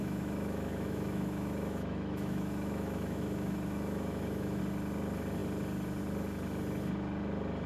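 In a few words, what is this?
air compressor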